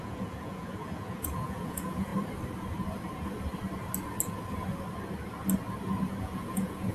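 Computer mouse clicking: about six short, sharp clicks at uneven intervals over a faint steady electrical hum.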